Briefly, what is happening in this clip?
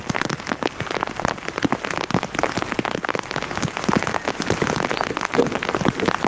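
Steady rain, with many sharp, separate drops striking loudly close to the microphone.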